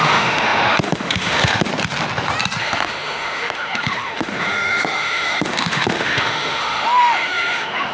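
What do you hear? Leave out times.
Aerial fireworks shells bursting, dozens of sharp bangs at irregular intervals, over continuous crowd voices and shouts.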